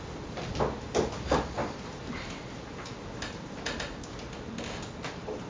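Footsteps on a wooden stage floor as people walk off: a quick run of sharp knocks over the first two seconds, then a few fainter ones.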